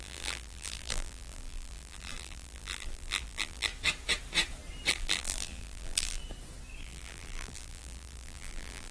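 Fine-tip Sharpie pen scratching short, sketchy ink strokes across textured watercolour paper, with a quick run of strokes about three seconds in.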